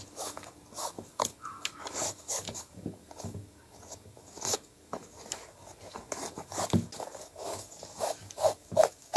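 Shoelace being drawn out through the eyelets of a leather PUMA Turin sneaker: scattered soft rubbing and ticking, then a longer, louder zip as the lace slides out near the end.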